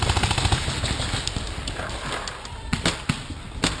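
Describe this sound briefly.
Paintball markers firing.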